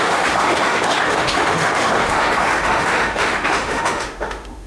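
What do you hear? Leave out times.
Audience applauding.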